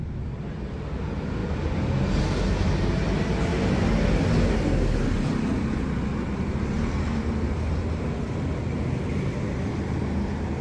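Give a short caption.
Scania K280UB bus's diesel engine and ZF automatic gearbox under way.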